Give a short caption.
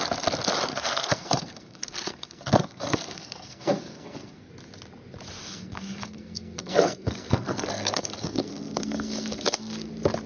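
Plastic wrapping of a sealed trading-card box and its foil packs crinkling and tearing as the box is opened and the packs are handled, with sharp clicks and taps.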